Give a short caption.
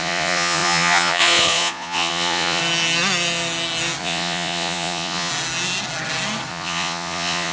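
Several 50cc two-stroke motocross bikes racing, their engines revving high and dropping again as riders accelerate and shift.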